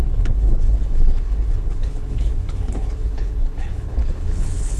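Car rolling slowly over a dirt field, heard from inside the cabin: a steady low rumble of engine and tyres, with a few faint ticks and a brief hiss near the end.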